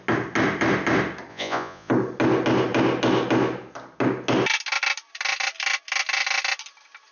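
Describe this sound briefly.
A plastic bridge dent lifter being worked on a pull tab glued to a car door panel.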